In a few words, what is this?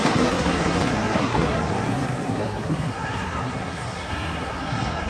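wind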